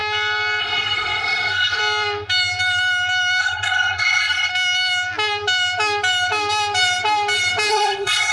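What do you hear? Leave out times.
Multi-tone air horn of a CFR class 65 diesel-electric locomotive sounded in a long run of blasts that switch between chords, quickening into rapid short toots.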